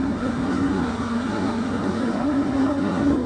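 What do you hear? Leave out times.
Tractor engine pulling a John Deere forage harvester as it chops standing corn into silage, heard from inside the tractor cab. A loud, steady drone that holds even throughout.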